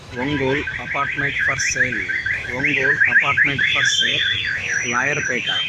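A high-pitched warbling alarm tone, sweeping rapidly up and down several times a second, with a man talking over it.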